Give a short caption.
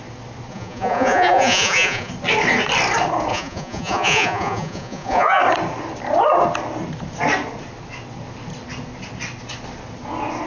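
Yorkshire terrier puppies play-fighting, growling and yipping in short bursts.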